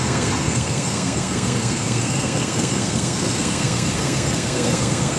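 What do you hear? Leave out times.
Steady low engine rumble with no distinct knocks or bangs, and a faint thin steady whine above it.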